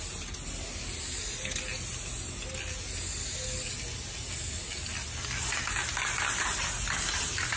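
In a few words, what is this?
spray can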